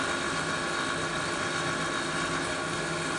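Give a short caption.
A steady mechanical hum with several held tones, even and unbroken.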